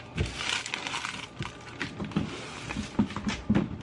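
Things being handled at a work table: a rustle of packaging near the start, then a string of irregular knocks, taps and clicks as items are moved and set down.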